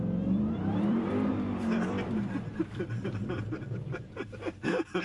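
Ram TRX's supercharged 6.2-litre Hemi V8 revving hard as the truck accelerates in sand with traction control off, spinning its wheels to throw up sand. The revs climb sharply at the start, peak and fall back within a couple of seconds, then hold lower.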